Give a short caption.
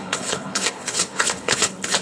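Tarot deck being shuffled by hand.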